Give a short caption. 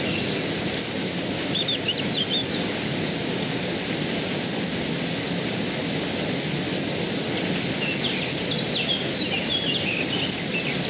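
Steady rushing of a flowing stream.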